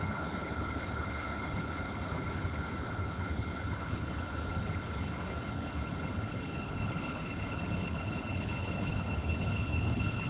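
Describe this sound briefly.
Thameslink Class 700 electric multiple unit pulling out of the station.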